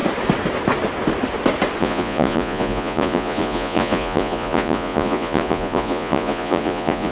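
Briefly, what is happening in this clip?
Running noise inside a moving electric commuter train carriage: a steady rumble with frequent clacks and rattles of the wheels over the track.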